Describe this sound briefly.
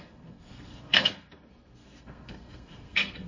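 Irregular metallic clicks and knocks of a bolt, nut and tubular rear suspension arm being handled and fitted to the subframe by hand, with a few sharper knocks among lighter clicks.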